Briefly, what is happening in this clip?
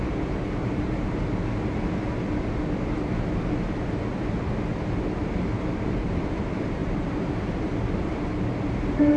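Steady in-flight aircraft cabin noise: a constant rush of engines and airflow.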